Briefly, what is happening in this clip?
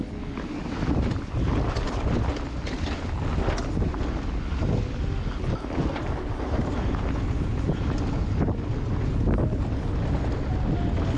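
Wind rushing over the microphone as a mountain bike rides down a dirt trail, with tyre rumble and frequent clicks and knocks from the bike over rough ground.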